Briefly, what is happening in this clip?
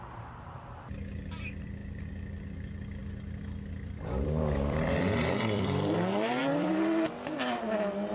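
Audi TT RS's turbocharged 2.5-litre five-cylinder engine accelerating hard several times, each pull rising in pitch and dropping at an upshift. In the last part two cars accelerate together, their engine notes overlapping.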